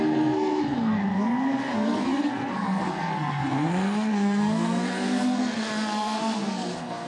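Drift car sliding past under power, its engine revving hard with tyres squealing and skidding. The engine pitch drops and climbs again twice, about one and three and a half seconds in, as the throttle is worked through the slide, then rises and holds high.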